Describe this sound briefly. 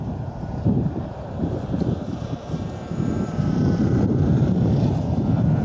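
Radio-controlled model airplane's motor and propeller running as it flies past.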